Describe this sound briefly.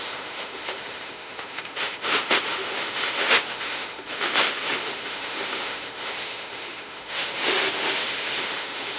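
Paper packaging crinkling and rustling in irregular bursts as items are unwrapped by hand.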